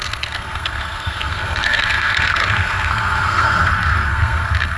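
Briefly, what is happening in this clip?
Wind from the airspeed of a paraglider in flight, rushing and buffeting over the camera microphone, with gusts that swell and fade. Short chirping tones come and go behind it.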